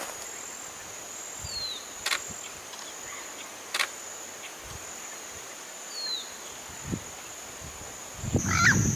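Steady high-pitched insect drone, with two short falling bird chirps and a couple of sharp clicks. Near the end a louder low rustling noise comes in.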